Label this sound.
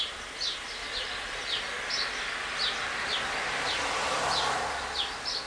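chirping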